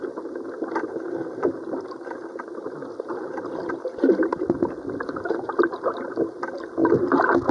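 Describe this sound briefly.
Muffled rushing of river water picked up by a camera held underwater, peppered with many small clicks and pops.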